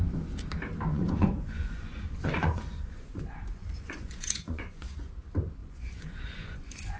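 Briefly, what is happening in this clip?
Cutting a thread by hand with a tap wrench in a metal rod held in a stopped lathe chuck: irregular clicks, knocks and metal scraping as the wrench is turned and worked back and forth.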